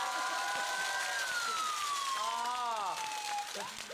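Studio audience applauding and cheering, with voices calling out over it. A long drawn-out call falls slowly in pitch through the middle, and the clapping dies away near the end.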